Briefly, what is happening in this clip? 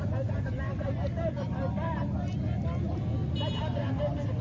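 People in a street crowd speaking Khmer, over a steady low rumble.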